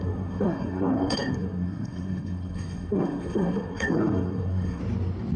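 Hands rubbing ghee into flour (maida) in a glass mixing bowl: soft scraping and rustling, with three sharp ringing clinks as fingers or rings knock against the glass.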